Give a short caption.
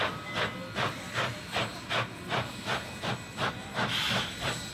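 Union Pacific No. 844, a 4-8-4 steam locomotive, pulling away, its exhaust chuffing over a steady steam hiss.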